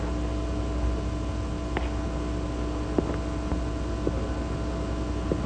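Steady low hum with hiss from a poor-quality soundtrack, with a few faint, scattered clicks.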